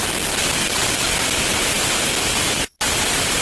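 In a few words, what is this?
hiss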